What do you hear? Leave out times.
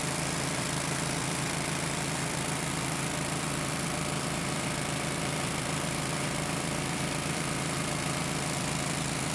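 Small ocean gold dredge's engine running steadily at a constant speed, heard close up. It is the dredge working, driving the suction pump and the diver's air supply.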